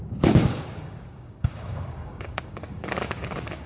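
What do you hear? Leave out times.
Aerial firework shells bursting: about ten sharp booms at irregular intervals, each trailing off in a rolling echo.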